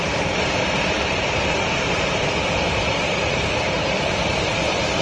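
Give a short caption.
Jet engines of a Boeing 737-700 BBJ, its twin CFM56-7 turbofans, running at taxi power: a steady jet whine and rush.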